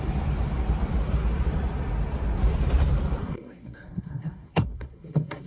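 Steady road and engine noise inside a moving car's cabin, which cuts off suddenly about three and a half seconds in. A few sharp clicks and knocks of a car door being handled follow.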